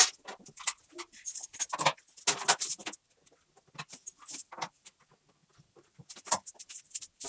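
Handling noise from speaker cables and a small power amplifier: irregular clicks, knocks and rustles as the cables are gathered and the amplifier is set on a speaker cabinet, with a quieter spell in the middle.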